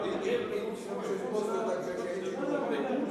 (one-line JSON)
{"title": "Wuppertal-Ronsdorf, Deutschland - Rail Station", "date": "2012-07-26 18:15:00", "description": "»Rail Station« am Bahnhof Wuppertal-Ronsdorf", "latitude": "51.23", "longitude": "7.22", "altitude": "298", "timezone": "Europe/Berlin"}